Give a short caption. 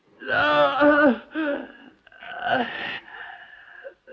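An injured man groaning and moaning in pain, in strained, drawn-out cries with gasping breaths between them.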